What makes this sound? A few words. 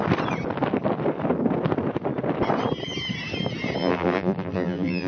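gull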